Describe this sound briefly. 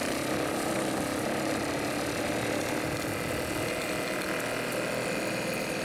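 Live-steam model steam launch with a Cheddar boiler running, steam blowing out of the funnel in a steady hiss with a mechanical hum beneath it.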